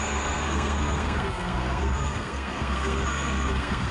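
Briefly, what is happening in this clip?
Kubota M6040 tractor's four-cylinder diesel engine running steadily under load as it pulls a disc plow through paddy soil.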